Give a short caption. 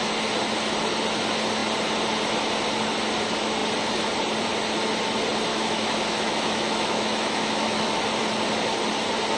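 Passenger coaches of a departing Indian Railways express rolling slowly past: a steady rumble and hiss of steel wheels on the rails, with a steady low hum running through it.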